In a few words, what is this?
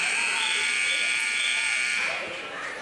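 buzzer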